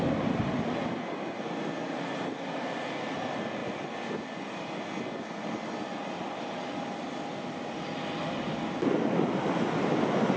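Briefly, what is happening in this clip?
Jet engine noise from a McDonnell Douglas MD-82 taxiing: its rear-mounted Pratt & Whitney JT8D turbofans make a steady roar with a faint whine.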